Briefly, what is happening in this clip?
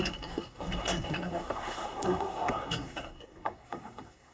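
Plastic Old Town Topwater kayak being handled.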